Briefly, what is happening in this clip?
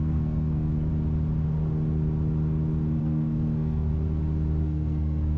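The Tecnam P2006T's two Rotax 912 four-cylinder engines and propellers running steadily at approach power, heard inside the cockpit as a loud, even drone with several held tones.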